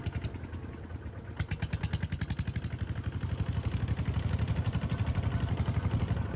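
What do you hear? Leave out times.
Single-cylinder diesel engines of two-wheel walking tractors chugging with a fast, even beat as they drive through shallow water.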